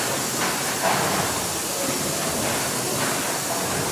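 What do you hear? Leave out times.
Hawthorn Davey triple-expansion steam pumping engine running, with a steady hiss of steam and the noise of its working parts filling the engine hall.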